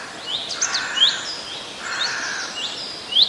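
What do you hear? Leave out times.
Wild birds calling in a dense chorus.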